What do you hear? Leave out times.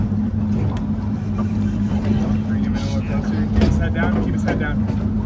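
A boat engine idles with a steady low hum.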